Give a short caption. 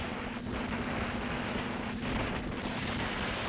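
FPV multirotor drone's motors and propellers buzzing at a steady pitch, heard through its onboard camera's microphone with heavy wind noise rushing over it, swelling and easing.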